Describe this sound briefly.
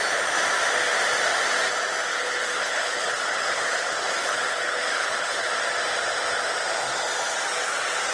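Trim router in a Tianli mortising jig running at speed while cutting a mortise, a steady high whine with a rush of air.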